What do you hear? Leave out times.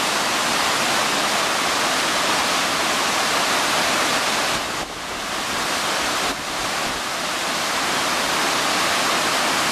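Turbulent floodwater rushing through a swollen river, a steady loud wash of water noise.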